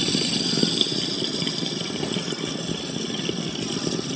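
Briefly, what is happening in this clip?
Water bubbling through a glass bong's percolator as air is drawn through the mouthpiece.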